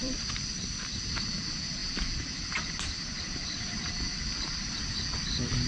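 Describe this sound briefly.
Night insects trilling in a steady, high-pitched chorus.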